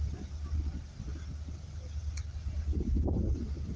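Wind buffeting the microphone: a low, uneven rumble that swells louder about three seconds in.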